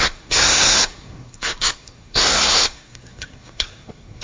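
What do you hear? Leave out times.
Aerosol can of Rem Action Cleaner sprayed in a series of hissing bursts into a rifle's upper receiver.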